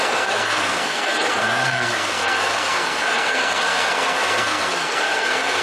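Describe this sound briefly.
1995 Nissan Sentra's four-cylinder twin-cam 16-valve engine revved by hand at the throttle: several quick blips.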